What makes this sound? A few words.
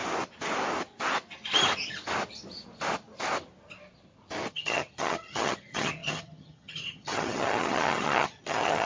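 paint sprayer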